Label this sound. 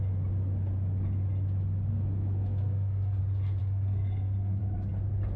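train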